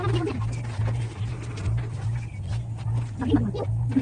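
Bird calls: short, low-pitched calls about a quarter-second in and again near the end, over a steady low hum.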